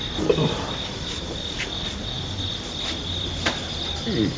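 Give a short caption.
Crickets chirping steadily in a high, pulsing trill over a low background hum.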